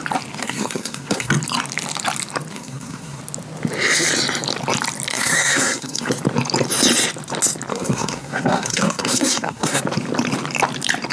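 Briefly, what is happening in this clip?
Close-miked wet chewing and lip-smacking of a mouthful of cheesy lasagna and cheese-sauce-dipped kielbasa sausage, a dense run of sticky clicks and squelches.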